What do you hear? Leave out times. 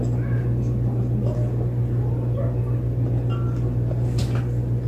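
Close-up eating sounds: wet chewing and lip smacking of a mouthful of rice.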